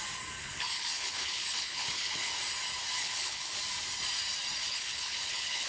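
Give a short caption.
Covered hopper cars of a long grain train rolling past at close range: steady rumble of steel wheels on rail with clatter over the rail joints, and a thin, steady high-pitched wheel squeal.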